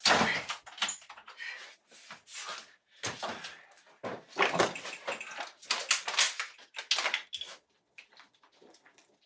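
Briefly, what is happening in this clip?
Hurried rummaging through kitchen cabinets: cabinet doors and objects knocking and clattering.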